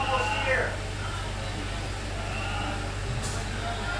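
Steady low drone of a diesel locomotive engine idling, heard from inside its cab, with a man's voice briefly at the start.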